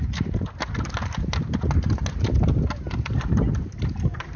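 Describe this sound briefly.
Wind buffeting the microphone: an uneven low rumble, with irregular sharp clicks and crackles scattered throughout.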